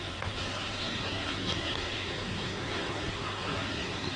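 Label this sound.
clicks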